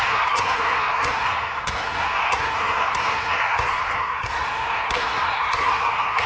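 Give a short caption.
Wooden practice sword striking an upright log in Jigen-ryū tategi uchi.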